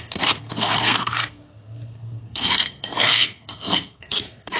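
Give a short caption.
Metal spoon scraping ground chutney out of a stone mortar: runs of rasping scrapes against the stone, broken by short pauses.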